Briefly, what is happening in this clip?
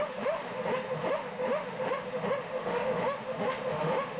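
Renault Formula One car's engine running stationary and revved up and down over and over, its pitch rising and falling in repeated swoops with quick regular throttle blips.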